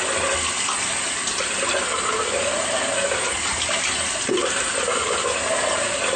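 Tap water running steadily into a bathroom sink, a continuous splashing hiss, with a couple of light knocks about three and a half and four and a half seconds in.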